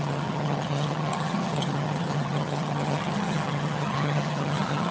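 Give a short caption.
A steady low hum over a constant hiss of background noise, with a few faint clicks.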